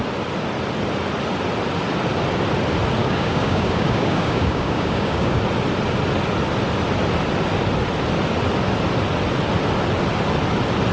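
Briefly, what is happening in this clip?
Cumberland Falls, a broad waterfall about 125 feet wide, pouring into its plunge pool: a loud, steady rush of falling water.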